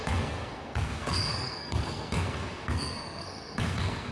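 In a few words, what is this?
basketball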